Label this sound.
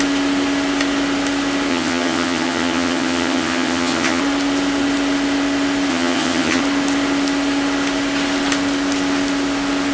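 knitting needles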